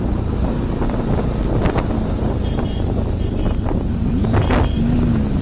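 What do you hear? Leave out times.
Motorcycle engine running at road speed, with wind buffeting the microphone.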